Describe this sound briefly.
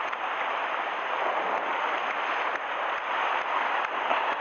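Sea surf washing on a rocky shore.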